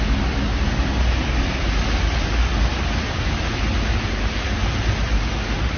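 Heavy rain falling on a city street, a steady hiss with a low rumble underneath.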